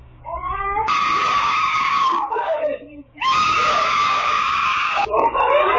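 A woman screaming in two long, high shrieks, the second one longer, with other voices overlapping between and after them.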